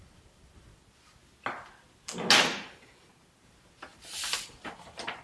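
Handling sounds as iodized salt is added to a plastic measuring jug of developer and stirred with a spoon: a click, a louder short clatter about two seconds in, a brief hiss about three and a half seconds in, then a few light taps.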